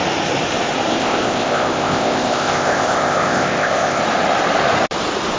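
Steady rushing of the Virgin River flowing over its rocky bed. The sound drops out for an instant about four and a half seconds in.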